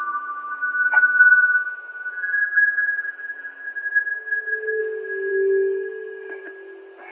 Hlevnik, Dobrovo v Brdih, Slovenia - BIOACOUSTICS SOUNDS OF OLIVES & OLIVE TREE
Bio Acoustics Sound Recordings Of Olive Tree in Hlevnik, Goriska Brda in the hot summer afternoon in July 2020. I recorded the session of Olive Tree Bio Data Recording Signals.
Ableton Live Software
BioData Recording Device
Slovenija, July 2020